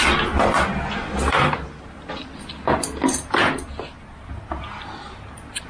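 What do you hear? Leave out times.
Lacquered serving box and lidded lacquer bowls being set down on a wooden table: a scattering of sharp clunks and knocks, over a steady low hum.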